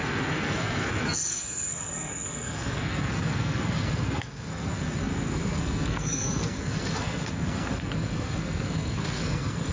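A steady low rumble of background noise, with a brief high hiss from about one to two and a half seconds in.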